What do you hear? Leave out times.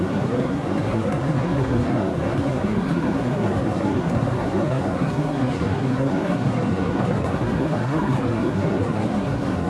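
Jet airliner's engines heard from inside the cabin.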